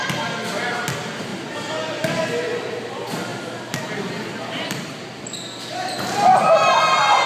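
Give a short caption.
A basketball bouncing on a hardwood gym floor at irregular intervals, each bounce echoing in the large hall, with voices talking in the background.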